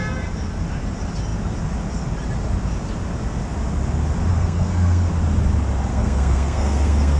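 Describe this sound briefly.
City street traffic heard from a car's roof.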